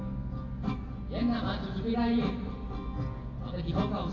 Protest, Hakka singer, Zoom H4n+ Soundman OKM II
台北市 (Taipei City), 中華民國, 26 May